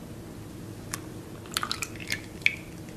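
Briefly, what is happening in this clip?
Liquid poured into a glass bowl in three short goes.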